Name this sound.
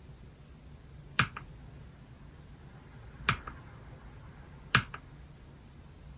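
keyboard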